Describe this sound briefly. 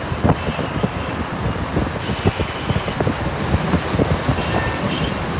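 City road traffic heard from a moving car: a steady engine and tyre drone.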